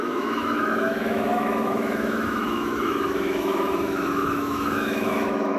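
The RC Leopard 2A4 tank model's sound unit playing its simulated engine sound, running steadily with a whine that rises and falls in swells.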